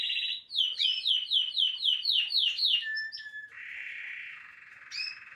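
Timbrado canary singing: a sustained high trill, then a run of quick descending notes about four a second, a short steady whistle, and a softer rolling trill near the end.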